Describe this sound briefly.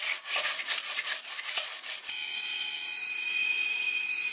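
A few small clicks and knocks of a plastic tub and wet metal parts being handled.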